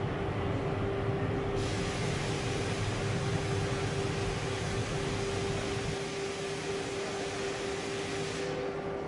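Steady rushing noise of a glassworks reheating furnace (glory hole) firing while a gather of glass on a blowpipe is reheated in it, with a constant hum running under it. The hiss turns brighter about one and a half seconds in and duller near the end.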